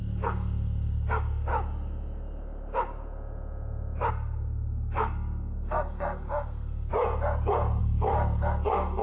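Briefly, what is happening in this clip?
Dogs barking again and again, singly and in quick runs, over a steady low drone.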